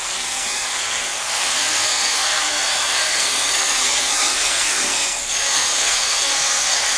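Parkside PAAP 12 C3 cordless polisher running at low speed, its foam pad spreading leather renewal liquid over a fake-leather chair back: a steady whirring hiss. The sound dips briefly about five seconds in, and a faint high whine carries on after it.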